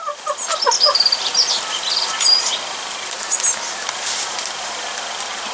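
Domestic hens clucking faintly: a quick run of about five short clucks in the first second. Small wild birds chirp thinly in the background for the first few seconds.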